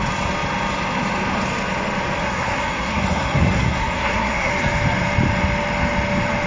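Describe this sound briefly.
Hydraulic pump running steadily, building pressure in a hydraulic bolt tensioner to stretch a flange stud.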